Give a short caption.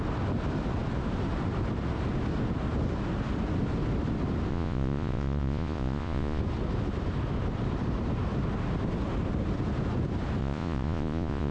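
A car driving at steady speed: continuous rumble of tyres on the road, with wind noise on the microphone of the car-mounted camera.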